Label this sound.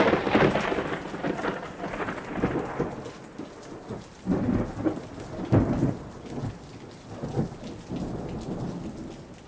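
thunderstorm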